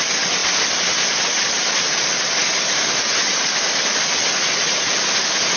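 Waterfall running low: many thin streams of water falling from a moss-covered rock dome and splashing into a pool, a steady, even hiss of falling water.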